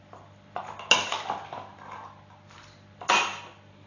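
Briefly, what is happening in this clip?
Metal spoon clinking against a ceramic bowl while buni berries are spooned into a stone mortar.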